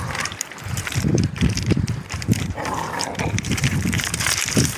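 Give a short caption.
Two border collie puppies growling in bursts as they play-fight, with loose creek stones clattering under their paws over the steady rush of a shallow stream.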